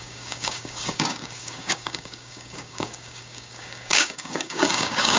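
A cardboard shipping box is worked open by hand: light scattered taps and scrapes, a sharp snap about three and a half seconds in, then the rasp of the cardboard flap tearing open. Near the end a person starts humming a steady note.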